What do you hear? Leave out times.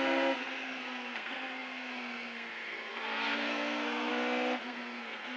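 Darrian T90 GTR rally car's engine heard from inside the cockpit: held at high revs.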